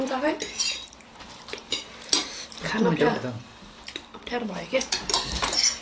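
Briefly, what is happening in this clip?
Metal forks scraping and clinking against plates as three people eat, with many short clicks and scrapes, and a few brief vocal sounds from the eaters in between.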